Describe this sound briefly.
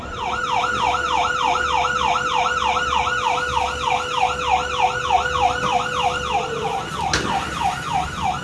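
Ambulance siren in fast yelp mode.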